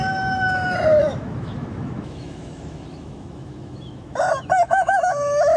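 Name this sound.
rooster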